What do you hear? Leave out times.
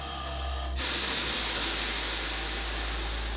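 Hydraulic press brake running.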